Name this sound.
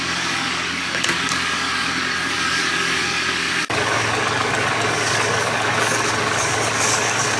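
tractor engine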